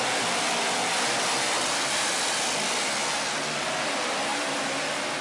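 Twin-engine modified pulling garden tractor running both engines hard at full throttle under load, a loud, rough engine sound that wavers in pitch and eases slightly near the end.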